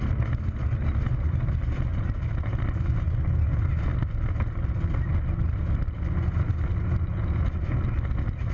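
Peugeot 206 XS rally car's engine running hard, heard from inside the cabin as a loud, steady drone, mixed with the noise of the tyres on the gravel road.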